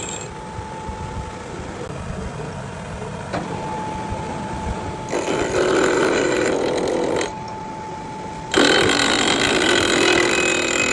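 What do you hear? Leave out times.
End mill on a milling machine cutting into a crankshaft counterweight, trimming it back: a rough, continuous cutting noise, with a thin steady tone in some stretches. The noise stops, restarts and changes level abruptly several times.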